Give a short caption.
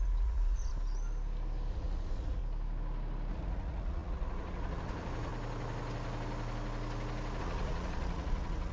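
Roll-off garbage truck's diesel engine running steadily.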